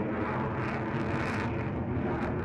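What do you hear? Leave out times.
The twin AL-41F1S turbofans of a Sukhoi Su-35S fighter at high power during a tight manoeuvre: loud, rushing jet noise with a crackling edge.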